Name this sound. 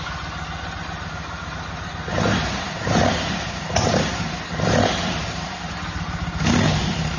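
motorcycle engine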